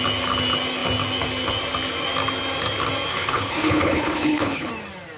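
Electric hand mixer running at a steady whine, its wire beaters whipping partly frozen custard ice cream in a glass bowl to make it soft, with light clicks throughout. About five seconds in it is switched off and the motor winds down, falling in pitch.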